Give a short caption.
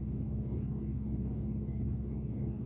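Antonov An-2's nine-cylinder radial engine running steadily in flight, heard from inside the cabin: an even, low drone that holds one pitch throughout.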